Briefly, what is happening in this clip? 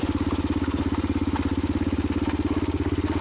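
Off-road vehicle engine, a dirt bike or ATV, running loud and steady at a nearly constant pitch.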